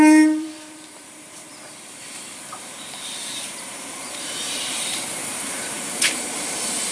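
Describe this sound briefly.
ICF electric multiple unit (EMU) local train sounding its horn.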